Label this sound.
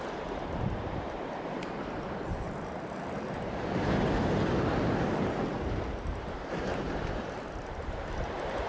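ocean waves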